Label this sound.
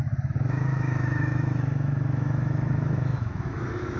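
motorcycle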